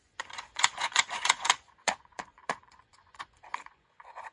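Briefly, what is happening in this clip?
Plastic toy play-set parts clicking and clattering in irregular bursts as a hand works the loading mechanism of a Thomas TrackMaster accessory building; the mechanism barely works.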